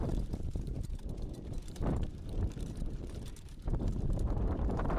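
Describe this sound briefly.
Mountain bike rolling fast down a rough grassy trail: tyre rumble and rattling of the bike over bumps, under heavy wind noise on the camera microphone that surges and drops several times.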